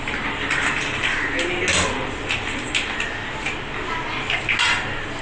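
A few light clicks and knocks over faint room tone, with two sharper ones about one and a half seconds in and near the end.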